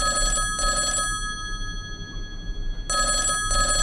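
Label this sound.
telephone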